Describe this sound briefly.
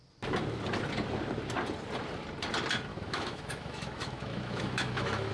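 A 4x4 ute's engine labouring in low range as the vehicle crawls over rocks, with scattered sharp knocks and clunks from the tyres and underbody on rock.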